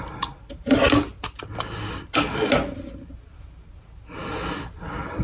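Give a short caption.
Face powder being applied with a brush.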